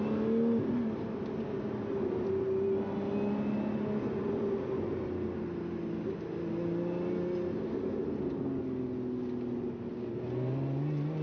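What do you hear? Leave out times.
Lotus Emira's supercharged 3.5-litre V6 running under way, its engine note rising and falling in pitch again and again as the car speeds up and eases off.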